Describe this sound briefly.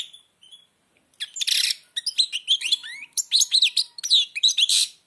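European goldfinch singing: phrases of quick twittering chirps and trills separated by short pauses.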